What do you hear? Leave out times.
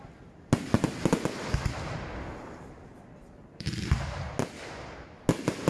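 Fireworks display: aerial shells bursting in quick succession with sharp bangs and crackling.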